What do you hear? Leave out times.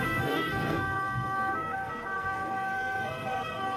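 Several horns or siren-like signals sound together in steady tones the whole time, over a group of motorcycle engines that rev up and down again and again.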